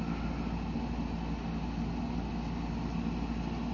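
Steady low hum with a faint hiss: background room noise with no distinct events.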